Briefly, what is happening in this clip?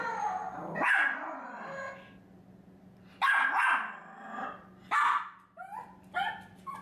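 Dog barking and howling.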